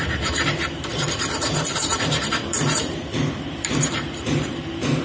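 Flat hand file rasping across a refrigerator capillary tube in short, irregular strokes, roughening its surface so the brazed joint takes well.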